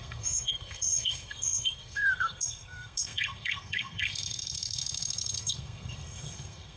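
Birds calling: a run of short, high chirps about twice a second, then a mix of different calls, ending in a rapid trill that lasts about a second.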